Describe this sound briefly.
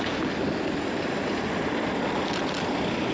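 Steady city traffic noise.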